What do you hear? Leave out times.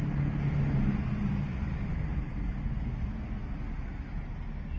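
Car's engine hum and road rumble heard from inside the cab in slow city traffic.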